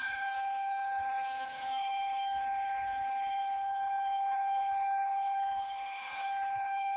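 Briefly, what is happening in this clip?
High-pitched Federal Signal 2001-SRNB electromechanical siren sounding the alert signal, a single steady tone that holds its pitch.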